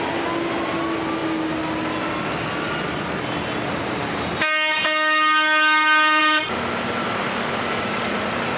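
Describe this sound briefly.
Diesel tractor engines running as a line of tractors drives slowly past, with vehicle horns honking several times.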